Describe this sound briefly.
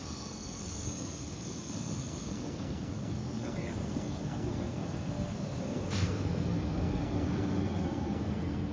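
A TER Hauts-de-France double-deck passenger train moving slowly past on the adjacent track, with a steady running hum and rumble and a couple of brief hissing noises.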